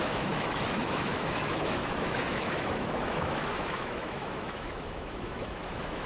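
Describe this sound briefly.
Small waves washing up on a sandy beach.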